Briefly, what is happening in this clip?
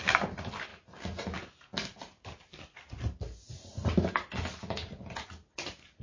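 Stack of oracle and tarot cards being swept together and gathered up off a table by hand: a run of irregular sliding, rustling and tapping noises of card on card and card on tabletop.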